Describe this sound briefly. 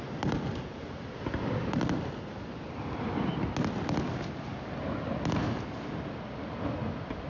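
Aerial fireworks going off.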